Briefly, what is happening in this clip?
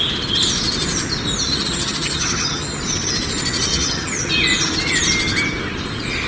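Small songbirds singing and chirping.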